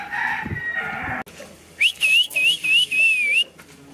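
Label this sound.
rooster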